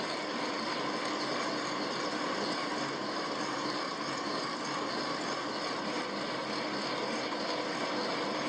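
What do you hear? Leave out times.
Milling machine running a long boring bar through a bore in a steel block, with the cutter taking a steady cut and the machine's drive running. The noise is loud and unbroken, with no pauses.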